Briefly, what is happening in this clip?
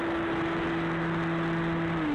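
E-Flite Park 450 brushless motor spinning an APC 7x5e pusher propeller on a Multiplex Easy Star II, heard from the plane's onboard camera as a loud buzzing drone over a rush of air.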